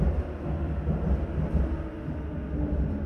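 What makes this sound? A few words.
train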